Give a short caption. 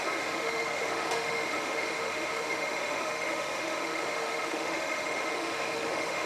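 Tree 2UVR milling machine's spindle running steadily while spot drilling a hole in an aluminium bar: an even machine whine with several held pitches.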